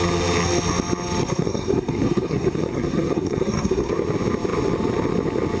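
Electric motors and propellers of a small remote-controlled aircraft, heard from the camera it carries, running with a steady buzz and rushing air noise.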